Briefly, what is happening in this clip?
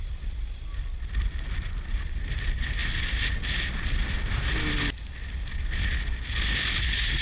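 Wind rumbling on a bicycle-mounted action camera's microphone while riding.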